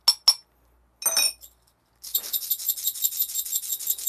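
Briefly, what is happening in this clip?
Whole coffee beans swirled around a stainless steel dosing cup: a few clinks.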